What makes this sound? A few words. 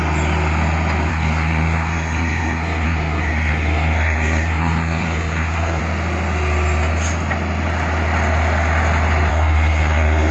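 truck engine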